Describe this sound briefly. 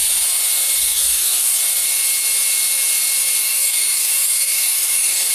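CNC milling machine spindle running a solid carbide end mill at about 7,000 rpm, roughing 42CrMo4 alloy steel: a steady whine with a strong high hiss throughout.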